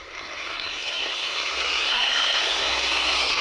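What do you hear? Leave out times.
Yato 1200 W, 3000 rpm electric car polisher running at its maximum speed setting.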